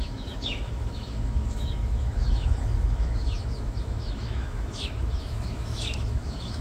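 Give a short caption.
Small birds chirping in short, scattered calls, over a low steady rumble.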